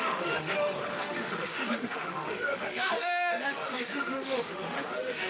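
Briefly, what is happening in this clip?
Several people talking over one another in steady, overlapping chatter.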